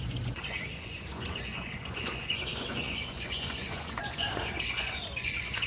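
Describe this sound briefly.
Outdoor ambience of birds chirping with insects buzzing steadily.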